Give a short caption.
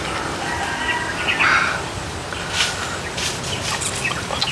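Chopsticks and a metal spoon clicking and scraping against a metal tray as a steamed mackerel is picked apart.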